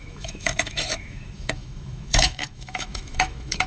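Scored aluminium drink-can bottom giving way as it is pressed out with a pocket-knife awl: scattered sharp metallic clicks and crinkles, the loudest about two and a half seconds in.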